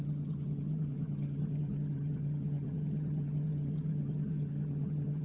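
Hyundai Accent engine idling steadily, heard close to the exhaust. The exhaust has just been patched and now runs almost entirely out the tailpipe, with only a small leak left.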